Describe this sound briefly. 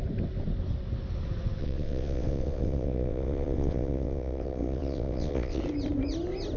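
Electric scooter hub motor whining while riding, its pitch rising and falling with speed, over a steady low rumble of wind and road noise.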